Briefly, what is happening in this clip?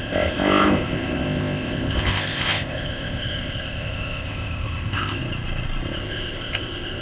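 Honda CRF230F dirt bike's single-cylinder four-stroke engine running under the rider, its pitch rising and falling over and over as it revs up and shifts through the gears. Several sharp knocks and clatter come through.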